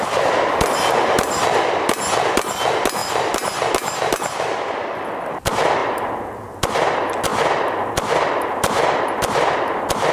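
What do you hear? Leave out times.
Springfield Armory Hellcat 9mm micro-compact pistol firing a long series of shots, each with a long echoing tail.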